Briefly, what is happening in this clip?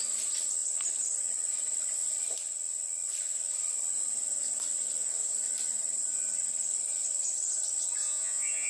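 Insects buzzing in one steady, high-pitched note.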